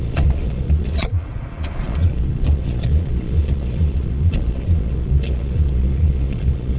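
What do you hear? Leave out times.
Digging in a termite mound: scattered sharp knocks and scrapes of a tool in the earth.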